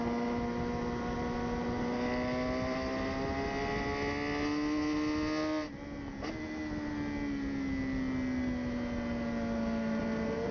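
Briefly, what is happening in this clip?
Sport motorcycle engine heard from on board at track speed.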